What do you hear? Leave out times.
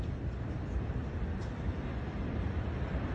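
Steady low rumbling noise.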